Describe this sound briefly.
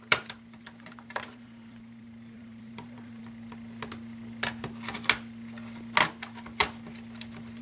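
Irregular clicks, taps and knocks of hands handling and prying at a laptop's case parts during disassembly, several in quick clusters, over a steady low hum.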